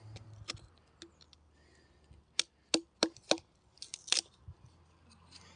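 Small hatchet chopping into a short piece of firewood on a chopping block to split it into kindling: a series of sharp knocks, most of them close together from about two and a half to four and a half seconds in, as the wood is broken apart.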